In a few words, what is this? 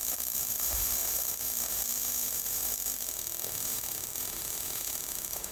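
insects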